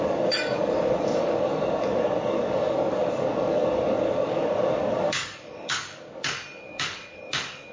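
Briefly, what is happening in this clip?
Hand hammer striking a steel drift driven into the hot eye of a hatchet head on a swage block.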